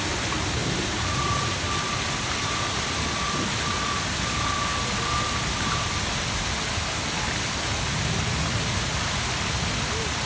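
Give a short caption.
Grand Cascade fountains: the tall Samson jet and many smaller jets and cascades splashing into the pool, a steady rushing hiss of falling water.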